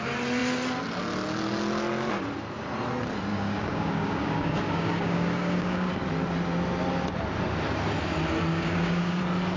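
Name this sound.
race car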